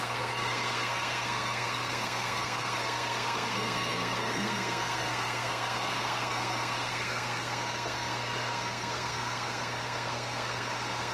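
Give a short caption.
Handheld electric heat gun running steadily over freshly poured epoxy resin, a continuous rush of blown air with a low motor hum and a faint whine.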